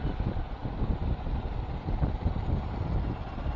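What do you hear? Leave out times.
Wind buffeting the microphone over the rumble of a moving vehicle, uneven and gusty.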